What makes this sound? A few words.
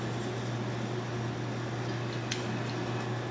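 kitchen work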